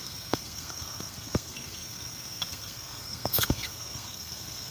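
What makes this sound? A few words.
insects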